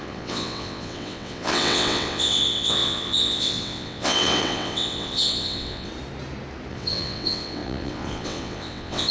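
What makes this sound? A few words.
badminton racket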